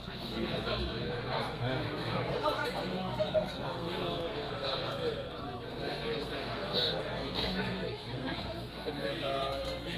Bonghwang-dong, Gimhae-si - At the restaurant
At the restaurant, Many Asia artists are drink and chat
17 December 2014, 21:50